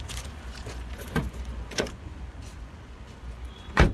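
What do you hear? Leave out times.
Door of a Nissan hatchback being worked, with a couple of sharp clicks from the latch and handle.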